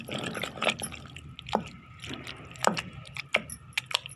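Wet tomato chutney being hand-ground in a granite mortar: wet squelching and mashing with irregular clicks and knocks of the grinding stone against the mortar.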